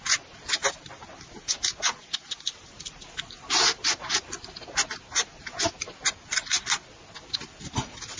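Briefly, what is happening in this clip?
Close-up slurping and chewing of instant noodles: many short, wet mouth clicks and smacks, coming in clusters.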